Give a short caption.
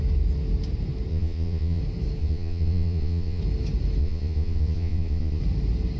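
Cabin noise of an Airbus A320 taxiing, heard from a window seat: a steady low rumble from the idling jet engines and the wheels rolling on the taxiway, with a faint steady hum.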